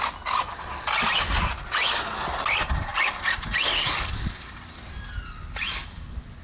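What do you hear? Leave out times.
Electric RC buggy driving on a rubberized surface.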